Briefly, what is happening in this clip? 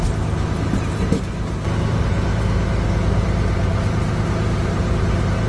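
Fishing boat's engine running steadily, with a few sharp clicks and knocks scattered through it.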